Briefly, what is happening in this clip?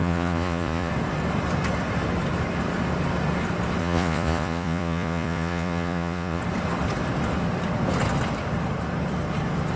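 A road vehicle driving at a steady speed, heard from on board: a low engine hum over a constant rush of tyre and wind noise.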